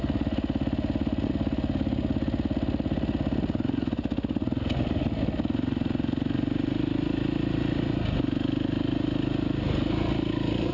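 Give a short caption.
Dirt bike engine running steadily under way, its pitch shifting up and down a little with the throttle, recorded from the bike itself.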